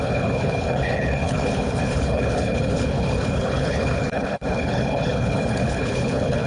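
Loco cooker's propane burner under a large aluminium stock pot, burning with a steady, unbroken rushing noise.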